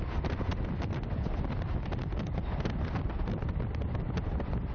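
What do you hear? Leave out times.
Diesel passenger train running along the line, heard from inside the carriage: a steady low rumble with frequent irregular clicks and rattles from the wheels on the track.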